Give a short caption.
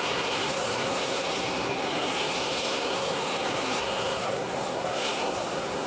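John Deere W540 combine harvester running steadily while harvesting grain: an even, unbroken drone of engine and threshing machinery.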